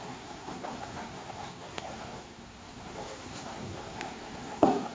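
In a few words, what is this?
guinea pig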